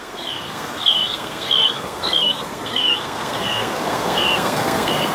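Male little ringed plover calling while courting at his nest scrape: a series of short, high, down-slurred whistled notes, about two a second, fading toward the end, over a steady wash of background noise.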